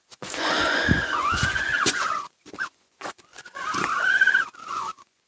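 Domestic geese calling in two short bouts of drawn-out, rising-and-falling calls, the first about half a second in and the second around three and a half seconds in. The calls stop abruptly shortly before the end.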